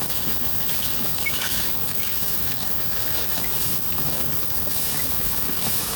Bourgueil, France - Cows eating grass in Bourgueil
Cows pushing their heads through a squeaky metal fence, breathing on the sound recorder to eat grass.
The grass is always greener on the other side...